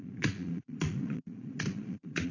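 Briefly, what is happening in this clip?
Hands handling hard plastic phone cases: a run of irregular sharp clicks and taps as cases are picked up, tapped and snapped onto a phone, over a low steady hum.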